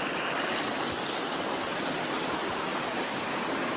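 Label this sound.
stream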